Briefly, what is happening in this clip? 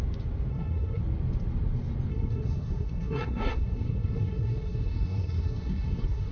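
Steady low road and engine rumble inside the cabin of a moving Hyundai i20.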